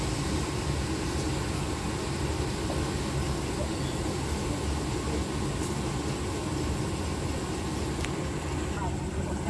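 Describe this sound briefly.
Steady low diesel rumble of a passenger train standing at the platform with its engines idling.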